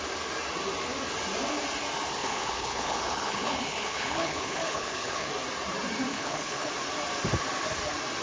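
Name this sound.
hair dryer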